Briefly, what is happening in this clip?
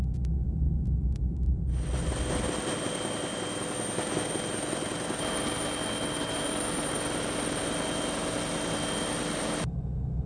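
Helicopter in flight close by.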